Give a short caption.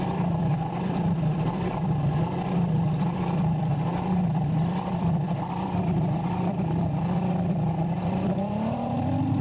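Needle-nose STV drag boat's engine idling.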